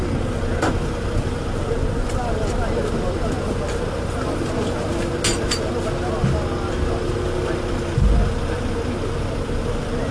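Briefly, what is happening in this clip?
A vehicle engine idling with a steady hum, under background voices and scattered clicks and knocks.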